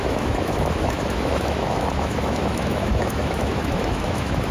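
Steady noisy wash of ocean surf breaking over a rocky reef, with a faint fizzing crackle of water draining among the rocks.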